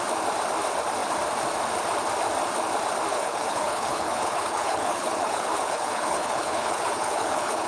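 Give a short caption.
Mountain stream water rushing and splashing white over a rock close to the microphone, a steady, unbroken rush.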